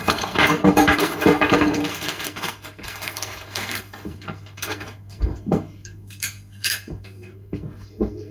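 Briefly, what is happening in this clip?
New uPVC door handles being unpacked: plastic wrapping rustling in two long stretches, with metal handle parts clinking and knocking against a table.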